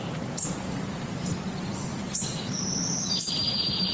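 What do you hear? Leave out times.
Birds chirping.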